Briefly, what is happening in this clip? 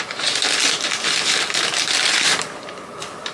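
White plastic poly mailer bag crinkling and rustling as it is opened and handled.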